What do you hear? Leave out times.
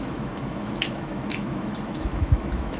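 Close-up wet chewing and mouth sounds of someone eating.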